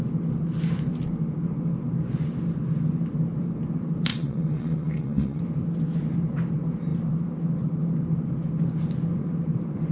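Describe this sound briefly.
Steady low hum of room noise, with faint clicks and rustles from a small plastic FPV drone being handled and worked on.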